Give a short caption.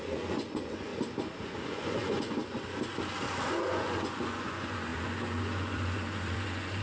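Steam locomotive C61 20, a Hudson-type express engine, passing close by with its train of passenger coaches.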